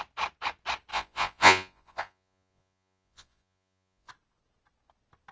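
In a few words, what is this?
ratchet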